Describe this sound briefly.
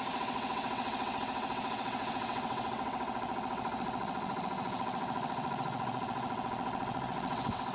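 A small motor running at a steady speed with a constant hum.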